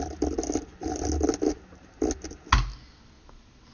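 Typing on a computer keyboard: quick runs of keystrokes for the first second and a half or so, then a few single key presses, the loudest shortly before the end.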